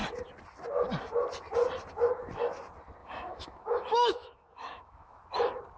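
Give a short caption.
Belgian Malinois giving short, repeated pitched vocal sounds while holding a bite on a decoy's bite suit.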